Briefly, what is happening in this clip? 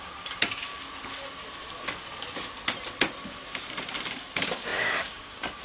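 Scattered light clicks and knocks at an irregular pace.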